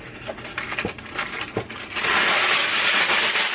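Aluminum foil being pulled off its roll from the box, with a few light clicks of the box being handled at first. About two seconds in, loud, dense crinkling begins as the sheet unrolls and flexes.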